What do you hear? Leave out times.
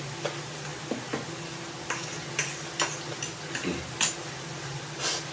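Close-miked eating sounds: scattered short clicks and smacks of chewing and utensils picking noodles off a plate, over a steady low hum.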